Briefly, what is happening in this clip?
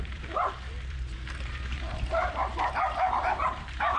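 Dogs barking.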